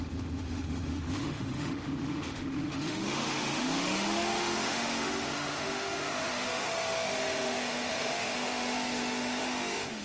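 Lifted Chevy mud truck's big-block V8 running low, then revving up about three seconds in and held at high revs while its 54-inch Super Swamper Boggers tires spin and throw mud and dirt, the engine dropping off near the end.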